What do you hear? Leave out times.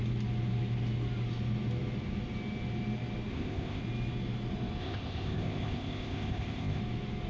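Jet airliner cabin noise during taxi after landing: a steady low rumble from the engines at taxi power and the rolling aircraft.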